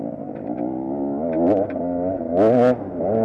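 KTM 250 EXC two-stroke single-cylinder enduro engine revving hard as the bike accelerates up a dirt climb. The pitch rises in steps and dips briefly about two and a half seconds in, then climbs again, louder.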